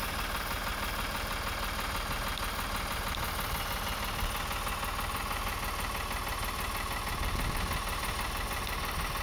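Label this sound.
tractor engine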